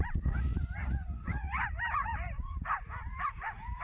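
A team of harnessed sled dogs yipping, whining and barking over one another in a constant chorus of rising and falling calls: excited dogs waiting in line, eager to start running.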